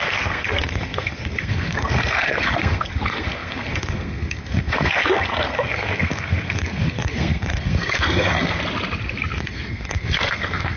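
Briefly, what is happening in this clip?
Stand-up paddleboard paddle strokes: the blade dipping and pulling through calm water with irregular splashes and drips, and scattered sharp clicks and knocks throughout.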